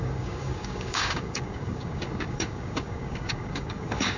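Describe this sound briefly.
A Royal Collection BBD306V 5-wood fairway wood striking a golf ball off a range mat: one sharp hit.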